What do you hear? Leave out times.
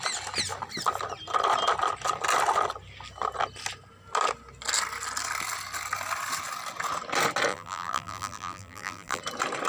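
Plastic toy cars and trucks pushed and handled on rough concrete.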